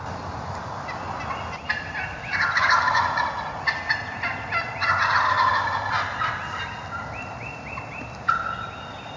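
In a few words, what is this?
turkey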